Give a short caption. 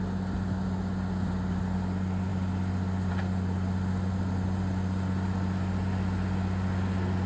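Heavy diesel engine of earthmoving machinery running steadily under a constant load.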